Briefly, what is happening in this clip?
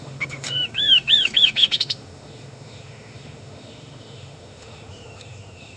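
Kaso-kaso bird singing actively.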